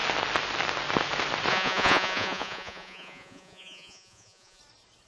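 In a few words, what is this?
crackling noise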